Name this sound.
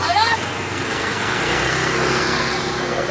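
traffic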